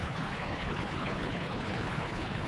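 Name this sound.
rushing water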